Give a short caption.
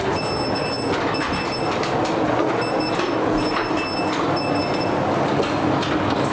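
Footsteps and metal knocks on a steel ladder through a deck hatch, over a steady din inside a warship.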